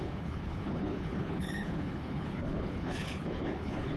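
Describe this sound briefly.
Moscow Metro train running between stations, heard from inside the carriage: a steady low rumble of the running train.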